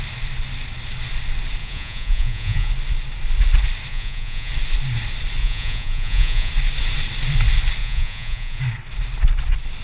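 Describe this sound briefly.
Mountain bike riding fast down a dirt trail, with wind buffeting the handlebar camera's microphone. Irregular knocks and rattles come from the bike going over roots and bumps, over a steady high whir.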